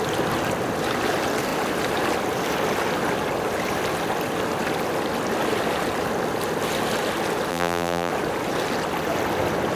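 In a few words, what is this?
water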